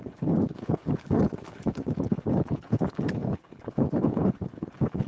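Downhill mountain bike running fast over a rough dirt singletrack: a continuous irregular rattling and knocking of the bike over bumps and stones, easing briefly twice.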